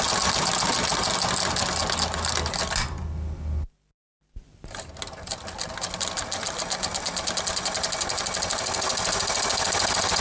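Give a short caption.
Super 8 film projector running: a fast, steady mechanical clatter of the claw and shutter.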